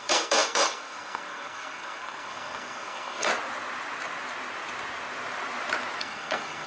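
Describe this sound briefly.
Metal clinks and knocks from handling a tractor PTO drive shaft and its fittings.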